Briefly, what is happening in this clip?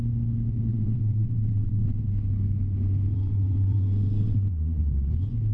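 Rookie Rod race car's engine heard from inside its stripped, roll-caged cabin while racing.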